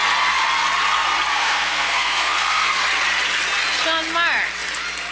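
Studio audience applauding and cheering, dying down about three and a half seconds in, followed by a brief voice.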